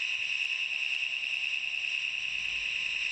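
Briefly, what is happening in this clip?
Inferno sound-barrier security alarm sounding a loud, steady, piercing high-pitched tone.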